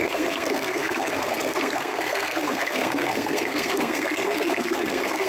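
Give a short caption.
Shallow stream running over rocks: a steady trickling and splashing of water, light and even, with no deep rumble.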